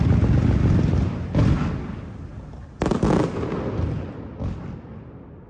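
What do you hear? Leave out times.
Aerial fireworks display by Pirotecnia Tomás.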